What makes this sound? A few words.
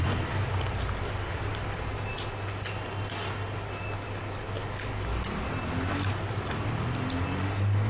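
chewing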